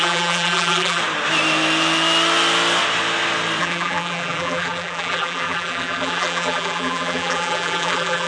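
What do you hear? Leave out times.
Porsche 911 (996) GT3 Cup race car's flat-six engine at racing speed, heard from inside the cockpit.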